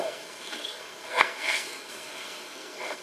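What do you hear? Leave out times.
Kitchen knife slicing a peeled raw potato into fry strips on a plastic cutting board: three sharp knocks as the blade meets the board, with soft scraping of the blade through the potato in between.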